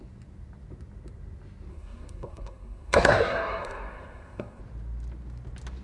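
Light clicks and taps of a plastic car badge being positioned and pressed onto the tailgate, its locating legs pushed into their slots. About three seconds in, a sudden loud burst of sound that dies away over about a second and a half.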